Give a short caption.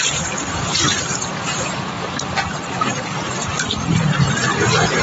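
Small sea waves lapping against the rocks of a breakwater, with irregular small splashes.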